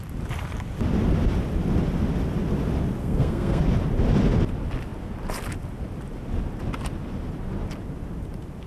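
Wind buffeting the microphone: a low rumble, loudest in the first half, that drops away suddenly a little before the middle. After that there is a softer wind hiss with a few faint clicks.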